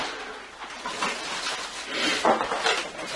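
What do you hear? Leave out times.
Plastic bag rustling and crinkling as it is pulled off a packed unit of a speaker system, with a few knocks from the unit being handled on a wooden table.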